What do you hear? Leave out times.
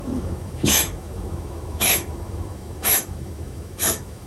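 A cat coughing.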